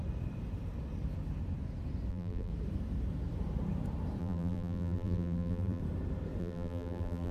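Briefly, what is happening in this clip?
Steady low rumble of street traffic.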